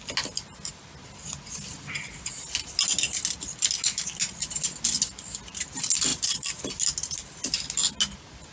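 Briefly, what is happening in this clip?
Irregular small clicks and rustles of hands working tatting: plastic tatting shuttles tapping and the thread being handled and drawn through.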